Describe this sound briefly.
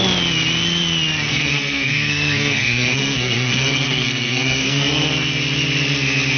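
Quadcopter's four brushless motors (NTM Prop Drive 900KV) spinning 10x4.5 propellers, heard up close from a camera on the frame.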